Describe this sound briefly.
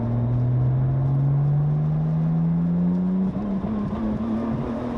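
Nissan R32 Skyline GT-R's twin-turbo RB26DETT inline-six, heard from inside the cabin on a test drive. It pulls through the gears several times, the engine note rising in pitch under throttle and dropping at each shift.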